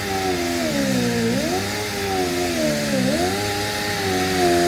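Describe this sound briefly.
Pneumatic grinder with a backing-pad disc cross-cut grinding paint off a sheet-metal panel.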